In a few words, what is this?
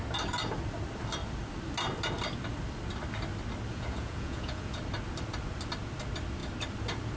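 lab clamp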